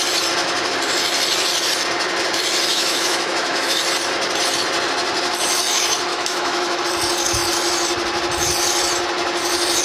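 A flat hand file rasping against a metal shaft spinning in a running metal lathe, in repeated strokes that knock down high spots and dings on the shaft. The steady hum of the lathe runs underneath, with a few low thumps past the middle.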